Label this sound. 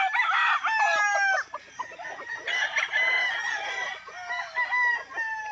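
rooster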